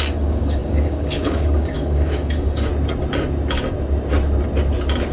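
Close-up eating sounds: chewing, with scattered soft clicks and taps as a fork works at the plate, over a low steady hum.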